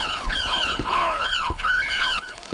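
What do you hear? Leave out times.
Several seagulls calling over one another in short cries that fall in pitch.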